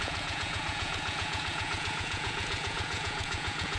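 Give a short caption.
Hand tractor's single-cylinder diesel engine running with a steady, even beat of firing pulses.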